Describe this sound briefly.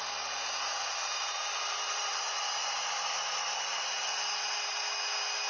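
Dual-action polisher with a foam pad switching on.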